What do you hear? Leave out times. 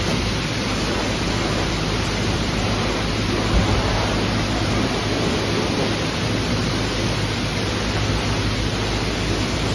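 Steady rushing hiss of spraying water in a self-service car wash bay, from the hose-fed foam brush and wash equipment, with a steady low hum of pumps or machinery underneath.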